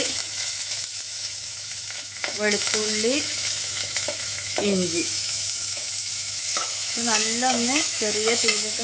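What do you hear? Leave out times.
Crushed ginger, shallots and garlic sizzling in hot coconut oil in an aluminium pot as a rasam tempering fries, with a metal spoon stirring and clinking against the pot.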